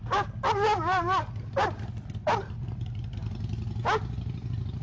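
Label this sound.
dog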